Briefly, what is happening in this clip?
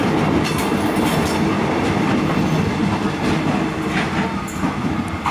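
Airport Railink electric train passing close by, its wheels rumbling and clacking over the rail joints.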